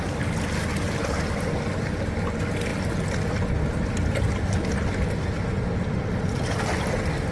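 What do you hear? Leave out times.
Ambience at the bank of the Rhine: water lapping over a steady low drone.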